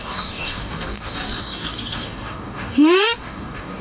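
Birds chirping lightly in the background, then about three seconds in a short, loud cry that rises quickly in pitch.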